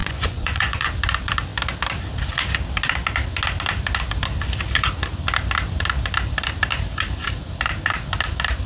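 A 3x3 Rubik's cube being scrambled by hand: its plastic layers click and clack as they are twisted, in quick irregular runs with short pauses.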